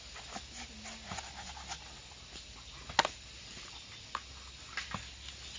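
Irregular sharp knocks and cracks, the loudest one about two and a half seconds in.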